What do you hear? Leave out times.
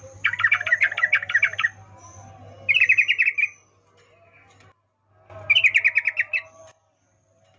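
Yellow-vented bulbul (trucukan) calling in about a dozen short bursts of rapid, chattering notes with brief pauses between them. It is offered as a female's breeding-season call to draw and excite males.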